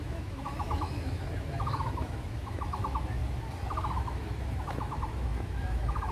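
An animal calling repeatedly: short rattling bursts of four to six quick pulses, about one burst a second. A few faint, higher bird chirps sound above it.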